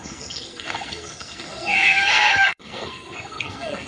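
A chicken calling loudly once, a pitched call just under a second long about two seconds in, which cuts off suddenly.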